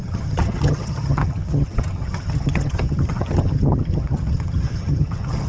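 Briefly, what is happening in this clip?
Wind buffeting a helmet-mounted camera's microphone during a fast mountain-bike descent, over the rumble of tyres on a dirt trail, with scattered clicks and rattles from the full-suspension bike.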